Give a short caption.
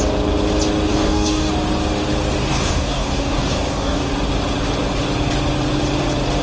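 An engine running steadily: a constant hum of several even tones over a low rumble.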